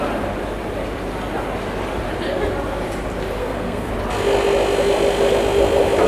Background Sound, Sage Gateshead - 10:15PM
Some background ambience I recorded after a performance of Pierrot Lunaire at the Sage Gateshead. Enjoy :)
Gateshead, UK, 20 March 2011, 22:15